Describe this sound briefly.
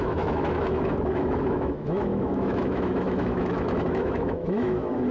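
Lamborghini Gallardo Super Trofeo Stradale's V10 with a straight exhaust, loud from inside the cabin, accelerating hard under a dense rattle of cracks from the exhaust.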